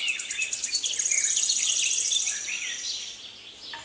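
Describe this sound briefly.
Small birds chirping and singing in rapid high trills and repeated phrases, almost without pause.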